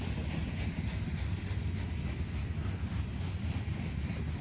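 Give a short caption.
Norfolk Southern freight train of coal hopper cars rolling past with a steady rumble and the clatter of steel wheels on the rails.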